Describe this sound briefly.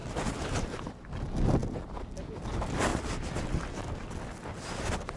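Wind buffeting the microphone, a steady low rumble that swells and dips, with rustling handling noise over it.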